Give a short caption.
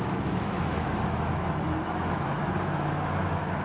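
Engine of a vintage GM "Old Look" transit bus running as the bus pulls away and drives along the street.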